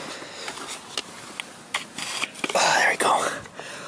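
A few sharp clicks from a manual locking hub's dial being turned by hand on a pickup's front wheel, then a breathy, whisper-like sound about three seconds in. The hub is damaged, with its internal tangs broken.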